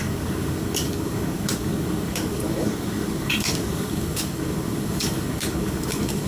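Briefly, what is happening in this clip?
Sharp, irregular clicks over a faint low hum, about ten of them.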